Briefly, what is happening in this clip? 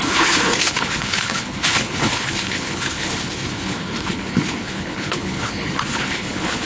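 Scattered sharp clicks and knocks of a folding camping shelf unit being put together, with its shelves fitted inside.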